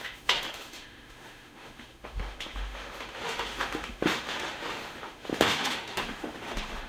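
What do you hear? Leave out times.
Hands working a 4moms baby swing's seat: rustling of the fabric seat cover, mixed with irregular clicks and knocks of its plastic frame parts.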